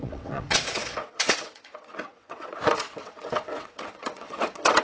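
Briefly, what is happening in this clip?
Irregular light metallic clicks and clinks of hand tools and a lower body panel on a motorcycle's underside as the panel is unbolted and taken off to reach the oil filter.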